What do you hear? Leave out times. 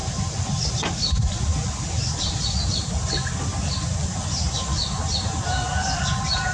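Baby macaques eating corn.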